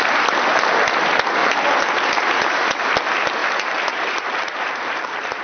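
Audience applauding: a dense clatter of many hands clapping together, slowly thinning and growing quieter over the last few seconds.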